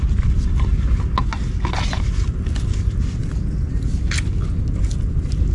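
Steady low rumble with scattered light clicks and rustles: bare feet stepping in wet mud and a plastic bottle being handled.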